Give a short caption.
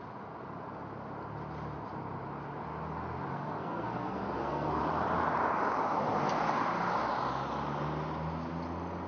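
Road traffic.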